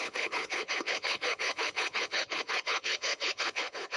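Spirit box, a handheld radio scanner sweeping rapidly through stations, giving choppy static in even bursts about eight times a second.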